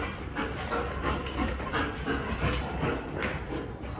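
German Shepherd panting quickly and rhythmically, about two to three breaths a second, while tugging on a rope toy.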